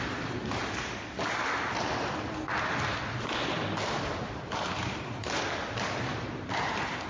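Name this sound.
footsteps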